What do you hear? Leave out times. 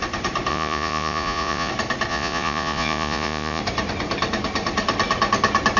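Electric corn mill running steadily as it grinds fresh corn into masa.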